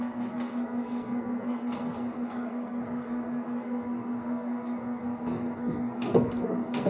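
A steady hum with a slight pulse, while hands work at a small-block Chevy 350's carburettor with scattered light clicks and rattles of metal parts, busiest in the last few seconds.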